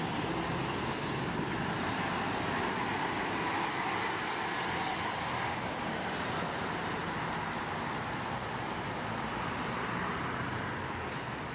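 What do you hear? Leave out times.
Road traffic with route buses and cars driving past and pulling away: continuous engine and tyre noise, the engine hum swelling and fading as vehicles move off.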